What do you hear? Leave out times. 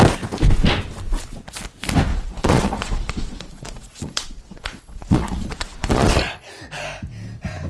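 Irregular thumps, knocks and scuffling of a body struggling and thrashing on the floor.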